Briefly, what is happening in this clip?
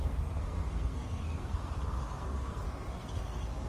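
Open-field ambience: a steady low rumble of wind that swells and eases, over a soft rushing hiss. Faint, short bird calls come and go throughout.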